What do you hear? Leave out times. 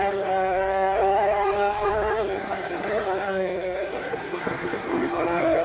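Engine running at a steady speed.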